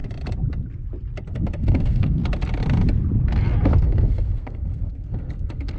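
Gusty wind buffeting the microphone in a low rumble, with choppy waves slapping and splashing against a bass boat's hull.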